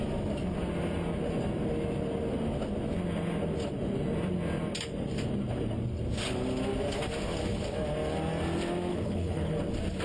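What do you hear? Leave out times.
Rally-prepared Subaru Impreza STI's turbocharged flat-four engine driven hard, heard from inside the cabin. The engine pitch climbs through each gear and falls at every upshift, and late on it drops deeply under braking and downshifting before rising again.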